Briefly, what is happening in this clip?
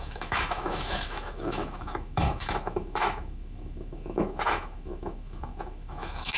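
Fingers picking and peeling at the edge of a cardboard box: small, irregular tearing and scratching sounds, with a few sharp clicks.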